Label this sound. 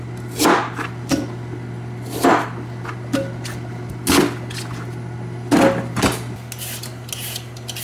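vegetable prep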